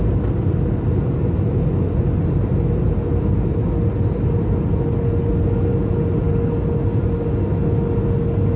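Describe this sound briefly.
Steady rumble inside a moving vehicle.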